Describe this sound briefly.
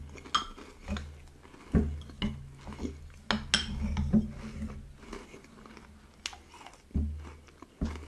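Close-miked eating of chocolate ice cream from a spoon: wet mouth smacks, chewing and crunching on the bits in the ice cream, with the metal spoon scraping the glass mug.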